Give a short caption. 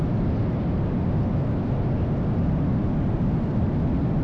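Rushing airflow on the 360 camera's microphones during wingsuit freefall: loud, steady wind noise. It builds a little.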